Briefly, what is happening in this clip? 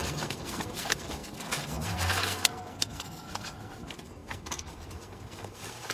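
A long line rope being dragged across asphalt and laid out in loops: uneven scraping and rustling of the rope on the pavement.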